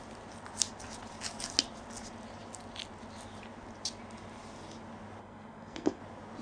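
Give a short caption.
A ripe banana being peeled by hand: the peel tears away in a series of short crackling rips.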